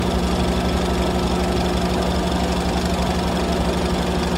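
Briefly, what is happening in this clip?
Steady machine hum with an even running rattle that does not change, and a few faint ticks.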